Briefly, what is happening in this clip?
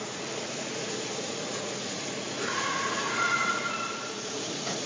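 Steady kitchen hiss with no clear single source.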